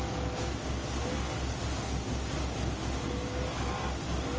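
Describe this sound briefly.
RNLI D-class inflatable lifeboat running at speed: its outboard engine, water rushing and splashing past the hull, and wind buffeting the microphone, with a steady low pulsing throughout.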